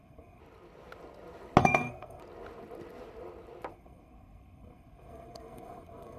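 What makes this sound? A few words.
clink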